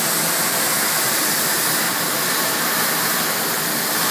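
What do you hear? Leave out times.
Plasma cutting torch on a Techserv Blue Marlin CNC plasma table.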